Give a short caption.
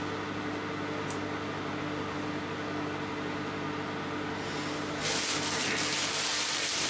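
Microwave oven running with a steady hum while water boils inside a microwave boiling cooker.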